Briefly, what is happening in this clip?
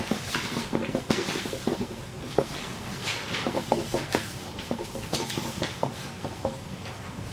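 Exam-room ambience: pencils scratching on paper, with a steady irregular run of small scratches and light taps as test-takers write.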